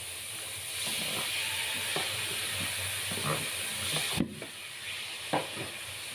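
Raw chicken pieces sizzling as they go into hot oil in a wok with frying garlic, onion and chicken liver; the sizzle grows louder about half a second in. A wooden spatula knocks and scrapes against the wok several times, one knock louder than the rest.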